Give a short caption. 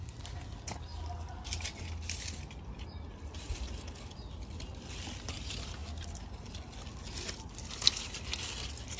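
Grapevine leaves and bunches of grapes rustling and crackling as they are handled and picked by hand.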